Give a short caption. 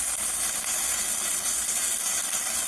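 Gasless flux-core MIG welding arc from a HITBOX HBM200 set to 160 amps, laying a bead on 3–4 mm steel: a continuous hiss with fine crackle as the arc runs smoothly.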